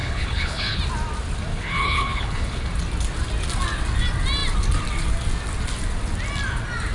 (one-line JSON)
{"title": "新勢公園, Taoyuan City - in the park", "date": "2017-02-07 15:50:00", "description": "in the park, Child, Dog barking", "latitude": "24.95", "longitude": "121.22", "altitude": "136", "timezone": "GMT+1"}